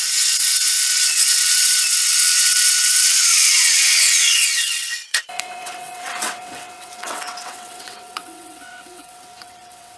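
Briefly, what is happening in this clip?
Evolution R355 carbide-tipped chop saw running at full speed with a steady whine while its blade cuts through a reclaimed 2x4 with nails driven into it.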